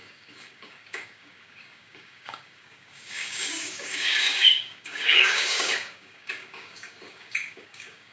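A person making two loud, hissing slurping and gobbling mouth noises, each about a second long, as if wolfing down food. Faint small clicks and rustles come before and after them.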